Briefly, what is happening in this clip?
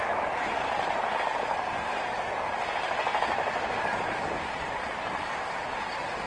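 Rajdhani Express passenger coaches rolling past at speed, their wheels clattering over the rail joints.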